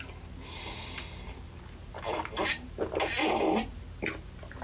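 Person drinking water from a glass: faint breathing, then a few soft swallowing and breathing sounds about two to four seconds in.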